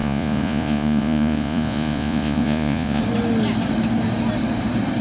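Concrete mixer truck's diesel engine running steadily, a constant drone with a low hum.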